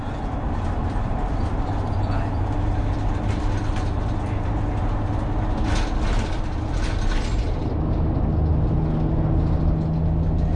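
Dennis Dart single-deck bus under way, heard from on board: the engine hums steadily with a few rattles around the middle, and about seven and a half seconds in its note changes as a lower tone comes in.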